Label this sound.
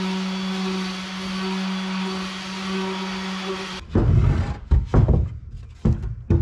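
orbital sander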